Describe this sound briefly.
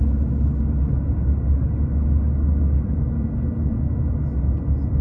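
Airliner cabin noise: the jet engines and airflow make a steady low rumble.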